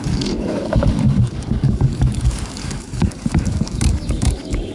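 Zucchini leaves and stems being handled close to the microphone, with low bumps and rustling. Then come a few sharp clicks, starting about three seconds in, as pruning shears snip a zucchini off the plant.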